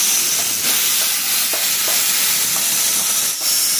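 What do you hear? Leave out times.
Handheld angle grinder with a cut-off disc slicing through steel plate.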